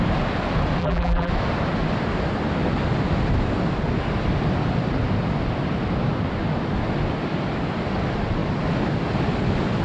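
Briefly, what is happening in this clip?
Pacific surf breaking and washing on a sandy beach, a steady rushing wash of waves, with some wind buffeting the microphone.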